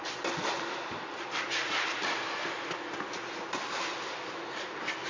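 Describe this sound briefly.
Tennis rally: rackets striking the ball in several sharp pocks.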